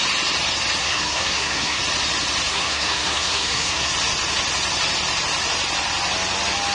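Stationary diesel engine running steadily under load, driving a circular saw blade through a mahogany beam. Near the end a rising whine sets in as the engine and blade pick up speed.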